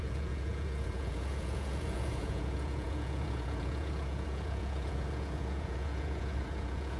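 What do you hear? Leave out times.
Diesel engines of a crawler excavator and a waiting dump truck running steadily.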